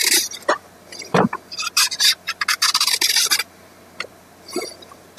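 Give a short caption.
Paring knife shaving peel off a raw carrot: faint, short scraping strokes, several in a row with brief pauses between them.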